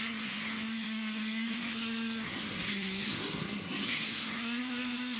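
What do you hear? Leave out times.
A car engine held at high revs at a steady, slightly wavering pitch, with a rushing hiss that swells and fades a few times.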